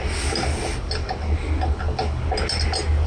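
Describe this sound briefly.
Light, irregular metal clicks and ticks from a nut being spun by hand on the threaded stud of a steel step clamp, the clamp clinking against its step block.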